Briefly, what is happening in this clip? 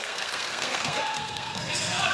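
Live game sound of a basketball game in a gym: the ball bouncing on the court now and then, under players and spectators talking and calling out.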